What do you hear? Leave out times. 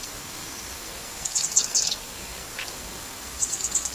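Eurasian blackbird fledgling begging to be fed by the adult male.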